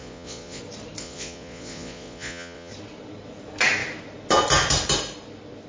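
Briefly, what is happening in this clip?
Eggs being cracked against the rim of a stainless steel saucepan.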